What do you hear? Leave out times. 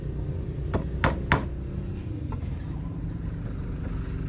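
Hammer driving nails into a wooden lumber frame.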